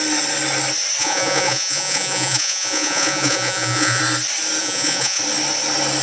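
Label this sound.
tool scraping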